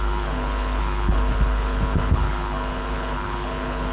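Steady electrical mains hum from the sound system, with about five short low thumps in the middle and near the end.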